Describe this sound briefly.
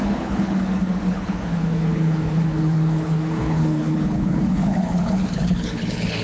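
Lamborghini Aventador's V12 engine running in traffic, its note holding and dipping.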